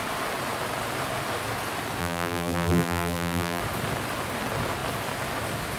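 A rain shower falling steadily, with a short low thud about three seconds in.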